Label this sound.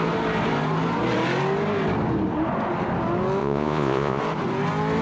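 car engine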